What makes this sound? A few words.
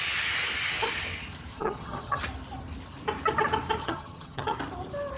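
chicken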